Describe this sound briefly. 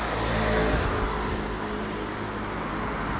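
A car driving past.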